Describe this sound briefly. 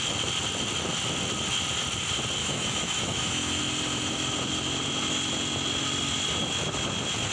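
A moving motor vehicle's engine and road noise, heard from its open back. The noise is loud and steady, with a high whine that runs throughout. A lower engine hum swells in and out several times.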